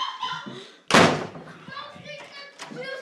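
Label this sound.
door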